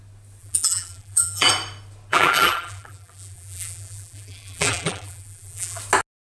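A kitchen utensil knocking and scraping against a dish, in a few sharp clinks and longer scrapes, while tomato sauce is mixed into a mashed egg-yolk and tuna filling. The sound cuts off suddenly near the end.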